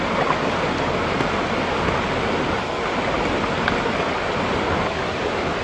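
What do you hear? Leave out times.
Steady rush of a shallow stream flowing over stones, with a few faint crackles from a small wood fire burning under a clay pot.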